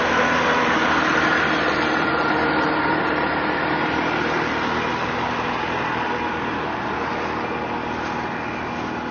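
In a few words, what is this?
boat engine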